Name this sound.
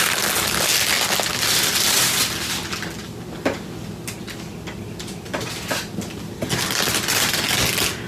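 plastic bag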